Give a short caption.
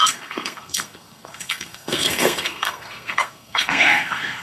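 Chopsticks and spoons clicking and scraping against ceramic bowls during a meal, with short bursts of chewing and slurping between the clicks.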